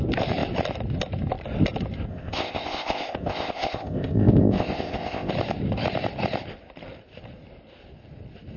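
Airsoft gun firing in rapid full-auto bursts, a fast mechanical clatter that stops about six and a half seconds in.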